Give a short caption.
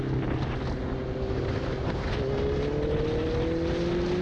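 Motorcycle engine heard from the rider's seat, its pitch slowly rising and falling with the throttle.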